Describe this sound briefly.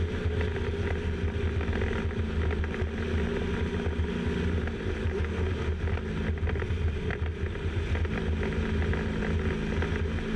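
Grand Prix racing hydroplane's engine heard from inside its own cockpit, running hard at racing speed.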